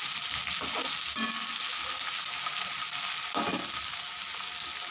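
Chopped onions, green chillies, garlic and ginger sizzling steadily in hot mustard oil in a steel kadhai as they fry toward browning. A few scrapes of a steel slotted spoon against the pan come through, the loudest about three and a half seconds in.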